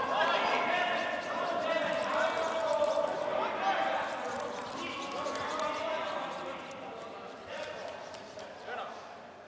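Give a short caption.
Curling brooms scrubbing the ice in quick strokes ahead of a sliding curling stone, under long drawn-out shouts of sweeping calls.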